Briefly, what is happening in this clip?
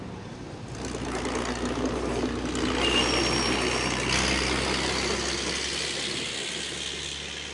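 Uerdingen railbus (DB VT 98 with VS 98 trailer) approaching and passing, its underfloor diesel engines running.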